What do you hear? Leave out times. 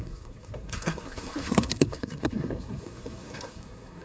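Irregular knocks and clicks of fishing rods and line being handled in a small boat, over a constant low rumble of wind and water.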